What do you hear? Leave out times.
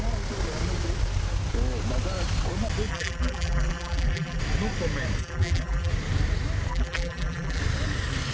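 A vehicle driving through a flooded street, its wheels pushing through the water, with a steady low rumble and a constant splashing hiss; indistinct voices talk underneath.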